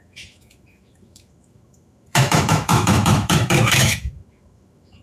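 Metal spatula rapped against the rim of a stainless steel stockpot: a quick run of about ten sharp metallic clinks, about five a second, over roughly two seconds, shaking off noodles and broth.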